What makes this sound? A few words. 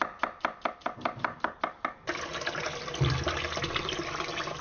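knife chopping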